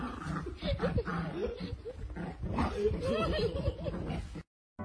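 Small dog growling and whining in play while tugging at clothing with its teeth, a string of short wavering growls.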